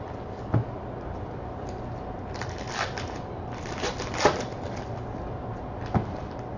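A Topps Allen & Ginter baseball card pack wrapper crinkling as it is torn open, while the cards are handled. There are a few short rustles and snaps, the busiest stretch about two and a half to four and a half seconds in.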